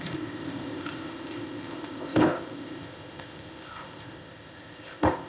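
A hand kneading and squishing a ground prawn-and-masala mixture in a stainless steel bowl. There are three sharp knocks against the steel bowl: a loud one about two and a half seconds in and two more near the end. A steady low hum stops about halfway through.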